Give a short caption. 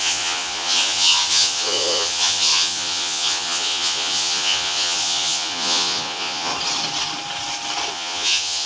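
Pressure washer jet blasting water onto greasy steel brake parts, a steady loud hiss of spray striking metal and wet concrete. A steady hum from the washer's pump runs underneath.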